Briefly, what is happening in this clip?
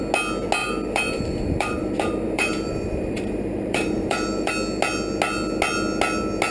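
Hand hammer striking an iron bar on an anvil while forging a fire poker, the anvil ringing with each blow.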